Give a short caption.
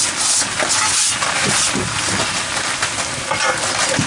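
Nettle greens sizzling in a black iron wok over a wood fire, with a metal spatula scraping and stirring in the pan.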